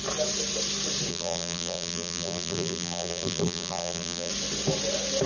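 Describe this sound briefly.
Chopped red onion and garlic sizzling steadily in hot oil, starting as they are scraped into the pot, with a few sharp taps of the cutting board against the pot's rim.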